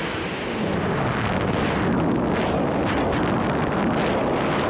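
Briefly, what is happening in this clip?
Loud rushing wind on the microphone of a wingsuit flyer's camera in freefall.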